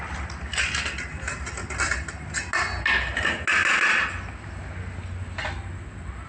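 Steel spoon clinking and scraping against a stainless steel bowl and plate while spooning a runny tamarind-chilli relish onto rice. The clinks come in a cluster about half a second in and a louder run from about two and a half to four seconds in, then it goes quieter.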